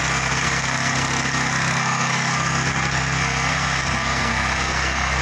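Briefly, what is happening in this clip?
Engine of a homemade articulated mini tractor running steadily as it clears snow, growing slightly fainter as it drives away.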